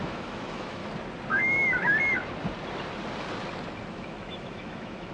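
Bald eagle calling: a brief burst of high, whistled notes that rise and fall, about one and a half seconds in, over a steady rush of water. A few fainter high calls follow near the end.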